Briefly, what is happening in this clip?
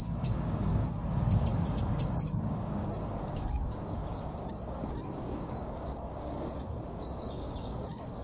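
Wren calling.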